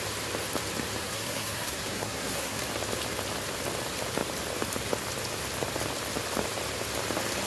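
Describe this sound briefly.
Heavy rain on a stone-paved street and sidewalk: a steady rush of rain with many distinct sharp drop impacts splashing on wet paving and puddles.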